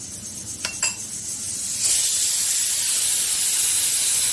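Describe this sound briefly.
A spoon clinks a few times against a ceramic bowl while custard powder is stirred into cold milk.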